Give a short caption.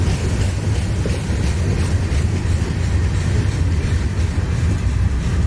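CSX manifest freight train's gondolas and boxcars rolling past close by: a steady, heavy rumble of steel wheels on rail, with a clickety-clack of wheels over rail joints.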